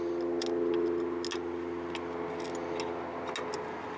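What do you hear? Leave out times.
A steady mechanical hum in the background.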